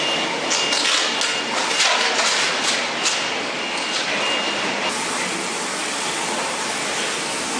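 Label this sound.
shredder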